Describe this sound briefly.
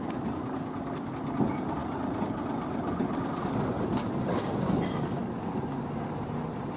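Heavy loaded lorries' diesel engines running and tyres rolling as the trucks creep past close by.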